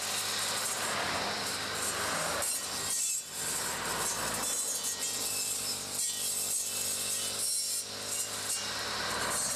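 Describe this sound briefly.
Brush cutter fitted with an Ergo-Schnitt safety grass-cutting blade, running steadily while the blade cuts through grass.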